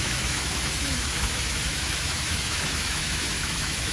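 Ground-level fountain jets spraying water onto wet paving: a steady, rain-like hiss of splashing water.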